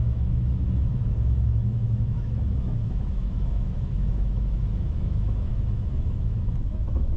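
Steady low rumble of a moving road vehicle heard from inside the cabin: engine and road noise while riding through traffic.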